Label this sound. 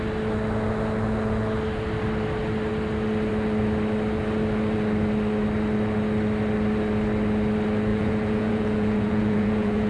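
model airplane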